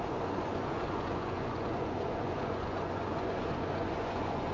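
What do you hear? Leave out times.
Car cabin noise while driving: steady tyre and road rumble with a low engine drone.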